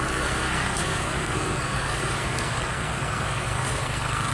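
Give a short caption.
An engine running steadily, with a few faint knocks.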